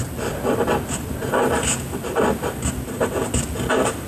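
Pen writing on paper: short, faint scratching strokes of handwriting, coming in irregular bursts.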